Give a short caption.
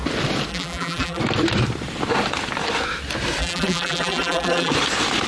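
Rustling and scraping.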